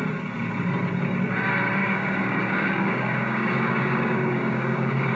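Stock car engines running at racing speed on a dirt oval, a steady drone that dips briefly near the end.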